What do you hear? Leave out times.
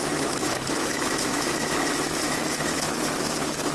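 Honda ATC185S three-wheeler's single-cylinder four-stroke engine running as it rides along.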